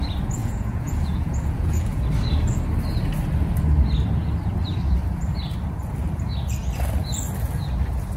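Small songbirds chirping: short, high call notes repeated about twice a second, over a steady low rumble.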